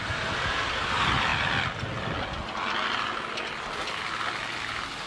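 Off-road trucks' engines running, with a low rumble under a noisy hiss that swells twice.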